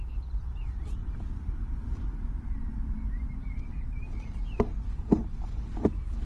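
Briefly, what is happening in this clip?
Rural field background: a steady low outdoor rumble with a few faint bird chirps.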